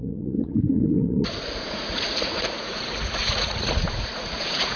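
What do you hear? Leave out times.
Muffled underwater water noise picked up by a camera submerged in shallow sea water: a low rumble of moving water with scattered small clicks and knocks.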